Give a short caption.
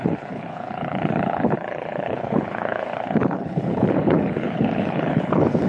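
Wind gusting on the microphone in irregular thumps, over the steady drone of a distant helicopter.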